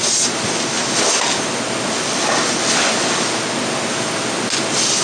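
Cotton karate gi rustling and snapping with the moves of a kata: a couple of short swishes early, then one sharp snap near the end.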